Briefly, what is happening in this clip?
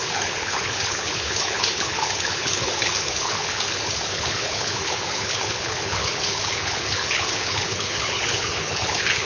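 Steady trickling and splashing of running water from the pool's water wall and infinity-edge overflow, with a few sharper drips. A few faint short descending whistles sound above it.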